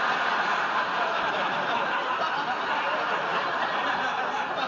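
Studio audience laughing, one long sustained wave that eases off slightly near the end.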